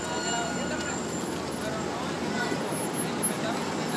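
City street ambience: traffic noise and people talking in the background, with a thin high squeal through about the first second and a half.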